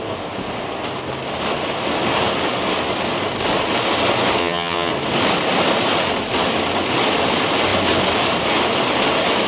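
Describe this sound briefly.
Rain pelting a car's windshield and roof, heard from inside the car as a steady hiss.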